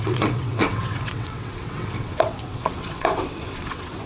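Boiled potatoes being broken up and squeezed by hand in a bowl: soft squishing and crumbling, with two sharp clicks against the bowl about three and almost three and a half seconds in.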